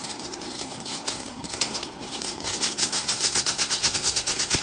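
A seasoning sachet shaken and tapped over a pan of chicken, its granules pouring out. It makes a crinkling rattle that turns into a fast, even run of ticks about two and a half seconds in.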